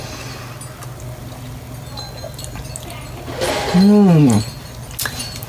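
A woman's short hummed "mmm" of approval, about three and a half seconds in, while tasting a drink, then a single sharp click; otherwise a quiet room.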